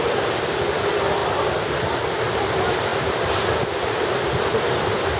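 Steady rushing seaside ambience of wind and surf, with no distinct events and a faint steady hum underneath.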